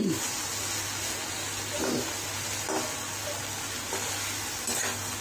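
Metal spatula stirring and scraping boiled potato, bitter gourd and tomato in a metal kadai over a steady sizzle, loudest right at the start, with a few sharp clinks of spatula on pan.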